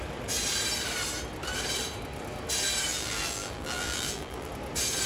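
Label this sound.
circular saw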